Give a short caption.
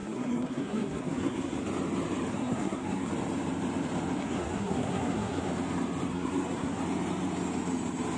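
Maxxi Bimo 102 rice combine harvester's engine and threshing machinery running loudly and steadily, the engine note shifting slightly now and then.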